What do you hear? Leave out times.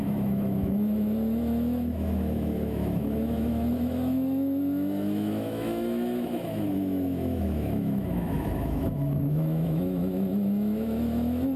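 Audi S4 racing car's engine heard from inside the cabin at speed on track.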